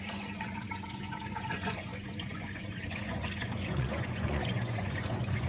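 Waste water from a front-loading washing machine draining through its hose into a floor drain pipe, with a steady rushing and trickling, over a steady low hum from the machine.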